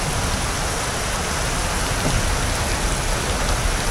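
Heavy rain falling steadily on a flooded street, a constant even hiss.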